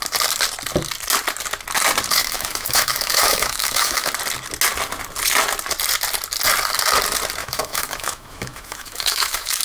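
Trading-card packaging, plastic and foil wrapping, being torn open and crinkled by hand: irregular crackling and ripping with no steady rhythm.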